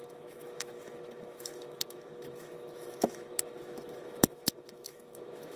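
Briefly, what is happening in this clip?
Scattered sharp plastic clicks and taps from the DJI FPV remote controller's housing being handled and pressed back together.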